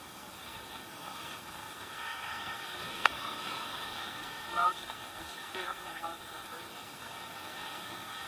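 Steady rushing of air over the camera in flight, with a sharp click about three seconds in and a few brief muffled voice-like sounds near the middle.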